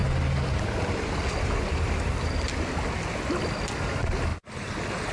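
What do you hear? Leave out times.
Steady rushing of a flowing river, with a few faint clicks.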